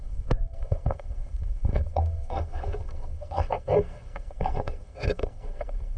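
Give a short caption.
Underwater handling noise on a speargun-mounted camera: irregular scrapes, rustles and knocks as the diver swims and shifts his grip on the gun.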